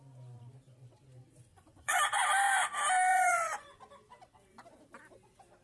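A gamefowl rooster crows once, a loud call starting about two seconds in and lasting under two seconds, its pitch falling at the end.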